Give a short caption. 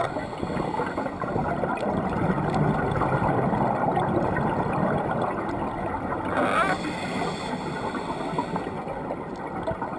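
Scuba diver's regulator breathing heard underwater through a camera housing.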